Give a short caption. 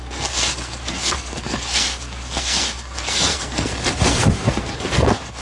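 White paper napkins rustling and crinkling as they are twisted and pulled by hand, in repeated short swishes.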